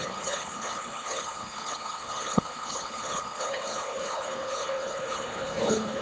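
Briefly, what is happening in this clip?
Stepper motors of a 3040T desktop CNC machine driving the gantry and head through a drag-knife vinyl cut, a mechanical whine whose pitch shifts and glides as the axes speed up, slow and change direction.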